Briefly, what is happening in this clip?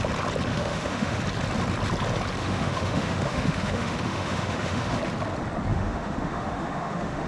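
Irrigation water gushing from a pipe outlet and splashing into an earthen channel, a steady rushing of water.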